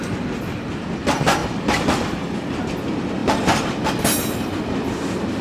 Two Belgian class 55 diesel engines with a freight train climbing the ramp towards Visé Haut. Zoom H2.
Vise, Belgium